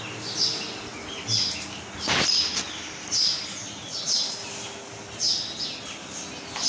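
Young chickens peeping: short, high, falling peeps about once a second, over the faint steady hum of a fan. One sharp click about two seconds in.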